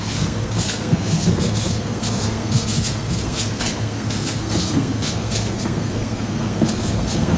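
Chinese ink brush stroking and dabbing on unsized Xuan rice paper: a run of short, soft swishes, a few each second, over a low steady hum.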